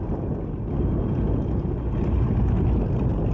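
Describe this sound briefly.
North American B-25 Mitchell's twin Wright R-2600 radial piston engines running as the bomber taxis past.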